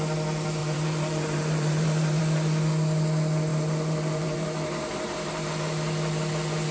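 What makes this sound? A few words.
orbital sander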